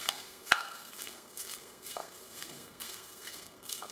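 Metal spoon stirring a black bean, corn and cilantro mixture in a glass bowl: irregular clinks and scrapes of the spoon against the glass, with one sharper clink near the start.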